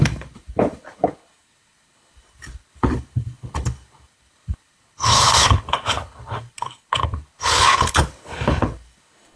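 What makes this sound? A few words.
power drill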